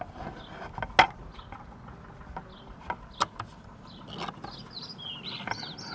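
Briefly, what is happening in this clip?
Scattered clicks and knocks of hands handling a drink tumbler and a wooden cutting board with its knife on a hard tabletop.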